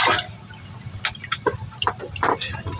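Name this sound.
fish splash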